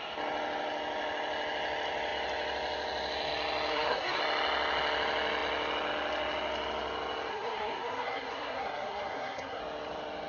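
Radio-controlled model tractor running with an engine sound, a steady drone that swells in the middle as it pulls its trailer train uphill and then settles. The sound changes abruptly near the end.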